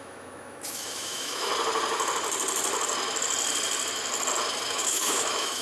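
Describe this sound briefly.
A curved wooden sanding block pressed against a wooden sphere spinning on a wood lathe, giving a steady, scratchy rubbing hiss.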